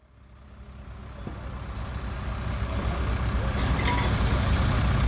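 Diesel engine of a Dieci telehandler running steadily, a low rumble that fades in from silence, with a few light clicks about four seconds in.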